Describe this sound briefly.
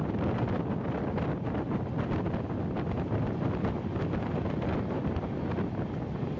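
Wind buffeting the microphone out of a moving train's window, over the steady noise of the train running on the rails.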